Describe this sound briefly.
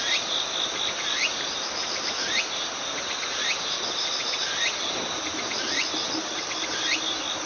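Insects calling in grass.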